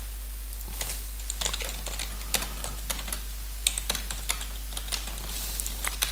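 Computer keyboard typing: faint, irregular keystrokes spread unevenly, over a steady low hum.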